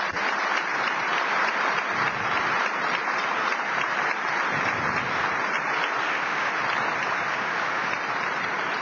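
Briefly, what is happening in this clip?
Audience applauding.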